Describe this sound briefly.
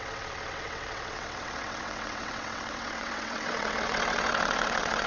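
Toyota 1HD 4.2-litre straight-six diesel engine idling steadily, heard through the open engine hatch.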